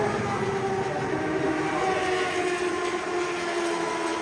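Honda CBR race motorcycle engine running at high revs as it passes down the straight, a loud steady drone whose pitch falls gradually as it goes by.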